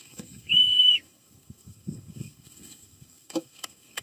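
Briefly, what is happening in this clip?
Two short, high whistles, each held at one steady pitch.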